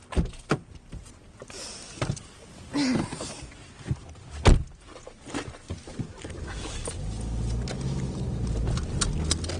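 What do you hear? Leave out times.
Car door and handling sounds as a passenger gets in: a string of clicks and knocks.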